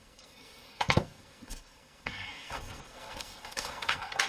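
A sharp knock about a second in, then scraping and rustling with small clicks as a DJI Phantom quadcopter is worked out of its moulded pulp-fibre box insert.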